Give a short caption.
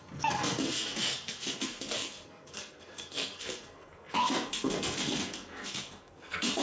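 Wire fox terrier whining and yelping, with a few short barks, worked up over parrots it wants but cannot reach. Sharp rising yelps stand out several times amid continual whimpering.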